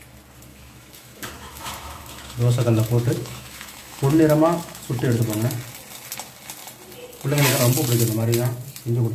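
A man's voice in short phrases, starting about two seconds in after a quiet stretch of faint background hiss.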